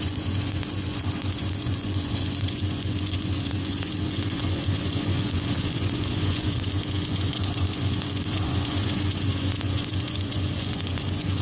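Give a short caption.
Submerged arc welding on stainless steel, the arc buried under granular flux: a steady crackling hiss with a constant hum beneath it from the welding machine.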